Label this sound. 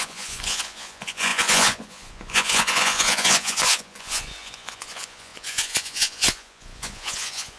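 knife cutting cardboard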